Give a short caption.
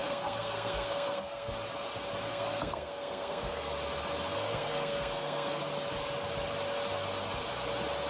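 Samsung SC4140 canister vacuum cleaner running, its floor nozzle working over carpet.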